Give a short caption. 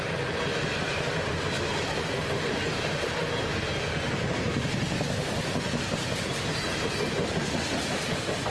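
Loaded-train string of CSX coal hopper cars rolling past steadily, the wheels clicking over the rail joints.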